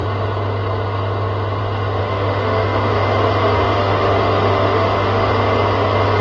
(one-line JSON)
{"title": "Unnamed Road, Malton, UK - the boiler ...", "date": "2019-02-05 09:00:00", "description": "the boiler ... pair of jr french contact mics either side of casing ... there are times of silence ... then it fires up at 08:45 and 14:00 ...", "latitude": "54.12", "longitude": "-0.54", "altitude": "76", "timezone": "Europe/London"}